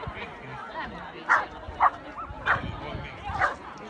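A dog barking, four short barks spaced roughly half a second to a second apart, over background voices.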